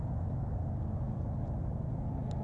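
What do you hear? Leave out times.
Farm mowing machine's engine running steadily nearby, a constant low hum.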